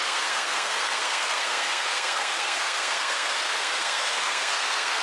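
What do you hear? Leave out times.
Mountain stream rushing steadily over rocky cascades, an even, unbroken roar of falling water.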